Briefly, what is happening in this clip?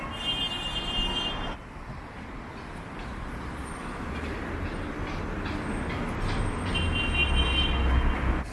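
City street traffic noise, a steady rumble of passing cars.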